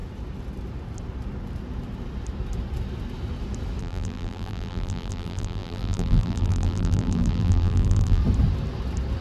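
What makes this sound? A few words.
car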